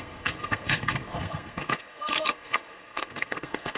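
Light, irregular clicks and taps of a small Phillips screwdriver working screws at a laptop's display hinge, with a quick cluster of clicks about two seconds in.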